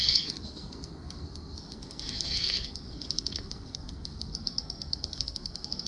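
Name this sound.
insects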